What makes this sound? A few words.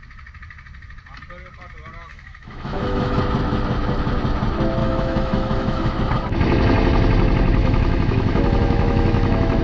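boat engine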